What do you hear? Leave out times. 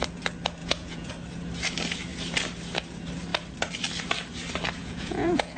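A spoon stirring dry flour, sugar and cornstarch in a plastic mixing bowl, with quick irregular clicks and scrapes as it knocks the bowl. A low steady hum runs underneath.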